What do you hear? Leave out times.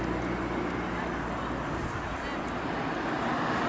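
Road traffic.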